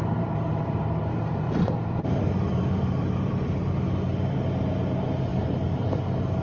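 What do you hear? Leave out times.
Car driving on a highway, heard from inside the car.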